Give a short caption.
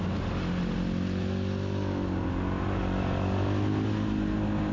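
Fantic Caballero 500 scrambler's single-cylinder four-stroke engine running under way, its pitch dropping and climbing again several times as the rider eases off and gets back on the throttle through gear changes, over steady wind rush.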